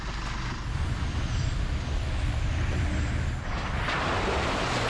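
Four-wheel-drive vehicle driving on a dirt bush track, its engine and tyres making a steady low rumble. About three and a half seconds in, a harsh hissing noise swells up and then cuts off suddenly.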